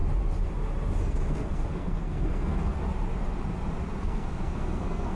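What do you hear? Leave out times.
Seibu 6000 series electric train heard from inside while running at speed: steady wheel-on-rail rumble with occasional clicks from rail joints.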